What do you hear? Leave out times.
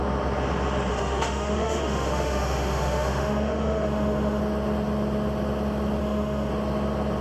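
Terex PT-75 compact track loader's diesel engine running steadily as the machine drives and turns, its pitch shifting a little with throttle.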